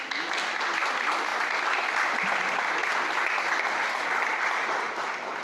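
Audience applauding, breaking out sharply just after the start and dying away near the end.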